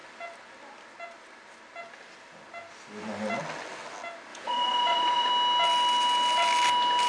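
Electrosurgical diathermy unit sounding its steady activation tone as the cautery pencil is energised to cut or coagulate tissue. One high beep starts about four and a half seconds in and holds unchanged for several seconds.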